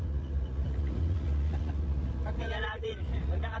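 Steady low rumble of a jeepney's engine and road noise, heard from inside its open passenger cabin while it moves.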